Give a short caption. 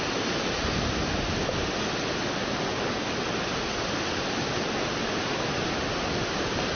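Water rushing over a wide, stepped river waterfall of low rock ledges: a steady, even roar of falling water.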